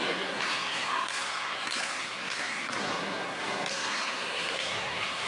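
Ice hockey play: sharp clacks and thuds of sticks on the puck and of the puck and players hitting the boards, roughly one every half second to a second, over a steady hiss of skates on the ice.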